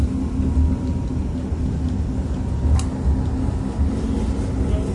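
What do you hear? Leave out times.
Tatra T3SUCS tram running, heard from inside the passenger car: a steady low rumble of the motors and wheels on the rails with a constant low hum.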